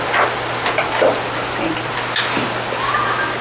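A few small sharp clicks in a quiet room over a faint steady low hum, the sharpest about two and a half seconds in, with a brief spoken "thank you".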